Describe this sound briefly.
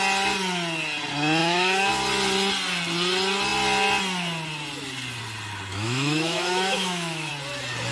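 Stihl petrol grass trimmer cutting tall grass.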